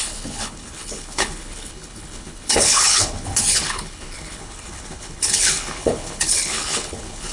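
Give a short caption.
Bottle gourd stems and pieces sizzling steadily in a wok.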